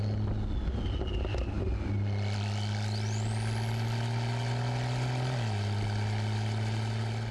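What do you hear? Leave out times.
Porsche 991.2 Carrera S twin-turbo flat-six on a valvetronic catback with catless downpipes, accelerating hard. Its pitch rises and drops in steps through gear changes, with a few sharp cracks.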